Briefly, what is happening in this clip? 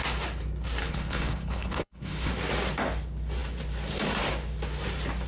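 Rustling and crinkling of packaging as a flat-screen TV is lifted out of its box and its white foam wrap sheet is pulled off, with a few sharp knocks of the set and carton.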